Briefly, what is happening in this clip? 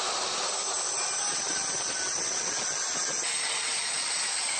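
Corded electric angle grinder cutting into a concrete paver.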